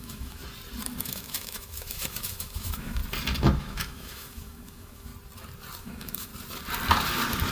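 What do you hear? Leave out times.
Stiff, heavily starched lace rustling and crinkling under the fingers as its pleats are adjusted, with scattered faint clicks and a few louder handling bursts.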